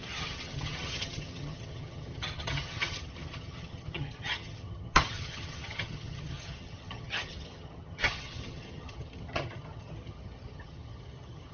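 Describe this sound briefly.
Thick lentil-and-rice dosa batter sizzling on a hot tawa as it is spread with a ladle and pressed, with scattered scrapes and sharp taps.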